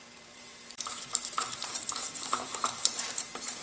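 Wooden stick stirring two-part epoxy paste in a small plastic cup: irregular light scrapes and taps against the cup, starting about a second in.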